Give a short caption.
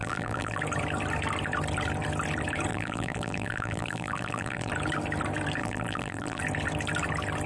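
Water trickling and splashing steadily into an aquarium, with a fine crackling fizz over a low steady hum.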